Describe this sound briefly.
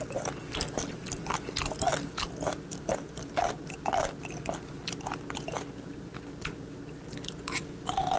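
Skate nose (hongeo-ko) being chewed close to the microphone.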